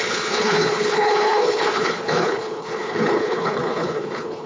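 Turning gouge taking peeling cuts from a spinning white maple box blank on a wood lathe: a steady hiss of shavings being cut over the lathe's hum, lighter toward the end.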